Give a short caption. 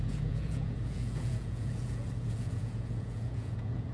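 Cabin noise inside a moving Mercedes-Benz Sprinter minibus.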